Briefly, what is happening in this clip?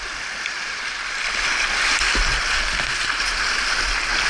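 Whitewater of a river rapid rushing around a kayak, with dull knocks and splashes close to the microphone.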